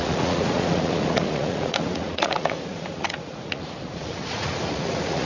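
Sea waves washing onto the beach, the surge swelling about half a second in and again near the end, with wind on the microphone. Several short, sharp sounds come in the middle.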